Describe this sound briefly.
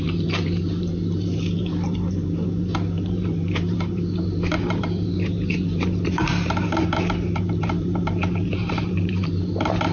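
Close-up chewing and crunching of salad vegetables, coming in bursts with quieter pauses between, over a steady low hum.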